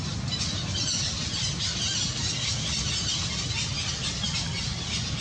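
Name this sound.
baby monkey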